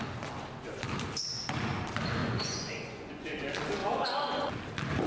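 Pickup basketball game in a gym: the ball knocking on the court at irregular intervals, sneakers squeaking on the floor, and players' voices.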